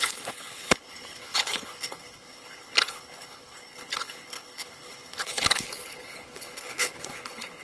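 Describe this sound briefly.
Craft knife blade scraping through leather in short strokes as a spiral lace is cut from a leather circle.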